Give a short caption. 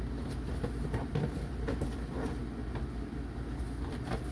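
Plastic toy parts and packaging being handled: light rustling and scattered clicks.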